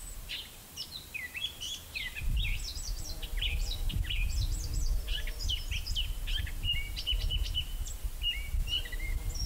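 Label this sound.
birds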